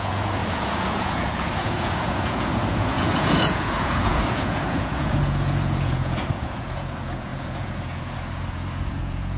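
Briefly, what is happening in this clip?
A cab-over semi-trailer truck's diesel engine is loud as it pulls a tipper trailer around a roundabout.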